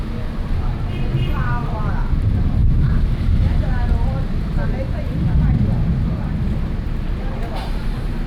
Keelung, Taiwan - Thunderstorms and Traffic Sound
Thunderstorms, Traffic Sound
Keelung City, Taiwan